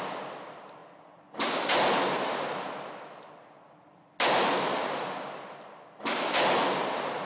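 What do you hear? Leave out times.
Gunshots in an indoor shooting range, among them a Ruger Super Redhawk Alaskan .44 Magnum revolver, each sharp report ringing off the walls. A low hum comes first.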